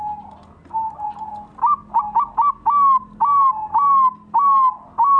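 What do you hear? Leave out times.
Several zebra doves (perkutut, Bangkok-bred and local birds) cooing together. Their repeated rolling coos and runs of quick, bubbling notes overlap.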